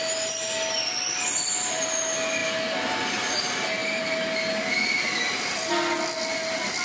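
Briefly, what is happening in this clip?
Electric commuter train passing over a level crossing, its wheels rumbling on the rails with high squeals.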